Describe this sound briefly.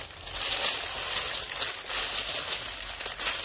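Steady crinkling and rustling with many small clicks as ground pork and shiitake mushroom filling is mixed and packed by hand into rings of bitter melon.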